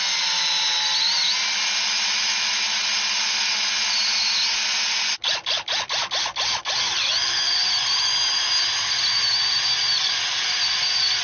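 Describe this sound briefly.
Electric drill boring through thick steel (a sawmill rail and the steel I-beam under it), the motor whining under load as the bit cuts.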